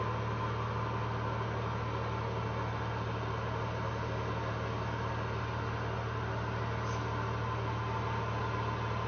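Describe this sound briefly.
A large engine running steadily at a constant speed, giving a low, even hum that does not change in pitch or loudness.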